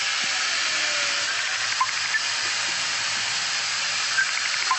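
Angle grinder converted into a small chainsaw, its bar and chain running at high speed and cutting through a tree branch: a loud, steady hiss.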